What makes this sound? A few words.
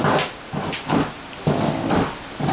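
dog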